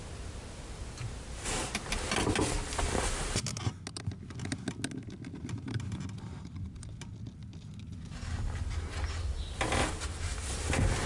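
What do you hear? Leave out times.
Gear knob being unscrewed and the gear selector cover plate and trim of a Rover P5B lifted off by hand.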